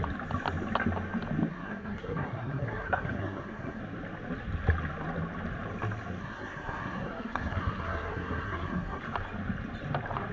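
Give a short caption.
Underwater sound in a pool: scuba divers' exhaled bubbles gurgling and crackling over a muffled rumble.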